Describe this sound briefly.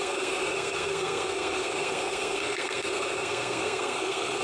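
Vegetable fritters frying in hot oil in a nonstick pan: a steady sizzle over a faint hum.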